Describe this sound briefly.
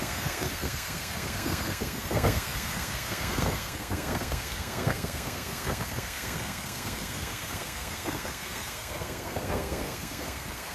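A waterfall rushing steadily.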